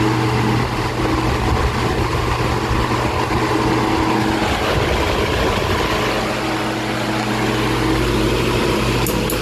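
Diehl G12AJ16 12-inch desk fan running on high: a steady electric-motor hum under the rush of air from the blades. Near the end come a few sharp clicks as a hand works the push knob on the motor.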